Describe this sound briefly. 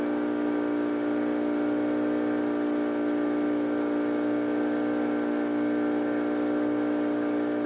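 A boat's engine running at a steady speed, one constant drone that does not change in pitch.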